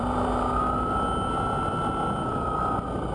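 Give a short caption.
Onboard sound of a Funcopter RC helicopter in flight: a steady motor and rotor whine over rushing wind noise.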